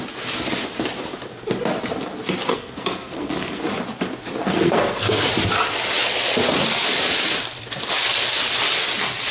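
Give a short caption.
Cardboard box being opened and tissue paper crinkling and rustling as a boxed doll is unwrapped, with small knocks of cardboard.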